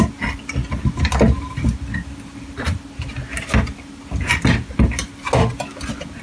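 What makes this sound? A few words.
wood handling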